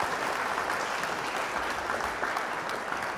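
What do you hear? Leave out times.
Applause from a crowd: a dense, even patter of many hands clapping.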